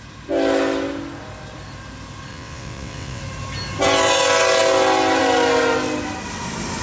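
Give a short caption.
Canadian National diesel freight locomotive sounding its horn, a chord of several tones, on the approach.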